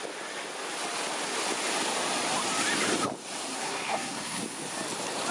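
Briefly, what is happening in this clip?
Steady rush of surf and wind buffeting the microphone, with faint crowd voices mixed in.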